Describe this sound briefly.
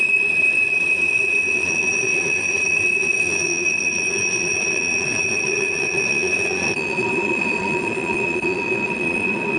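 Steel coal hopper cars rolling past with their wheels squealing in several steady, high, overlapping tones over the rumble of the train, the flange squeal of wheels rounding a tight curve.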